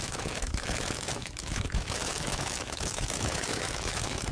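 Burger King paper burger wrapper crinkling and rustling as hands fold it back around the burger, a dense run of crackles.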